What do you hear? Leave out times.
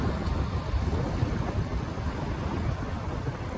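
Motorcycle riding along the road, its engine running under a steady rush of wind over the microphone.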